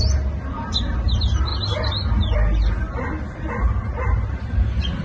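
Caged towa towa (chestnut-bellied seed finch) singing short, quick chirping and warbling phrases, once near the start and again from about a half to two seconds in, with dogs barking in the background.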